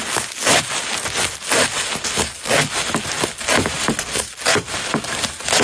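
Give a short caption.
A knife slicing through a bundle of rolled woven mats in a quick series of crackling cuts.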